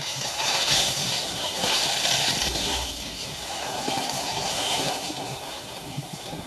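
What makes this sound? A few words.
skis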